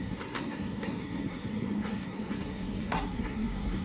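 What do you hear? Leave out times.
Scattered light clicks and taps of a spoon against plastic food containers and hard taco shells.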